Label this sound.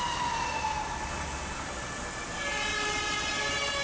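siren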